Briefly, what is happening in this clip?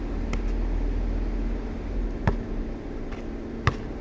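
A basketball knocking off the backboard and rim and bouncing on concrete during shooting practice.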